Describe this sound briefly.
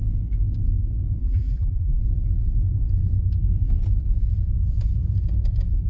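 Car interior road noise: the engine and tyres giving a steady low rumble as the car drives along a rough village road, heard from inside the cabin.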